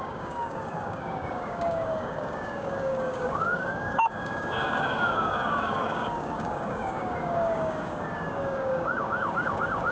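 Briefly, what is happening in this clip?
Police siren sounding: two long wail sweeps that rise quickly and fall slowly.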